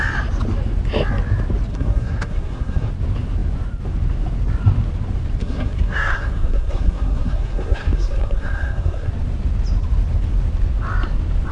Kashi Art Residency, Khakkhaturret Island, Kerala, India